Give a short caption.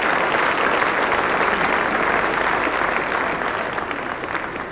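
Audience applauding.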